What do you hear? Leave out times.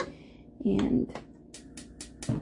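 Bamboo spatula scraping and knocking cooked ground beef out of a perforated metal colander into a skillet.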